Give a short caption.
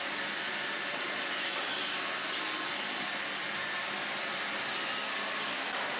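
Roomba 650 robot vacuum running steadily, its motor and brushes making an even whirring hiss.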